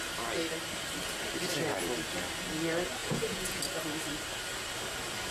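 Indistinct voices of people talking quietly at a distance, over a steady hiss of room noise, with a soft knock a little past halfway.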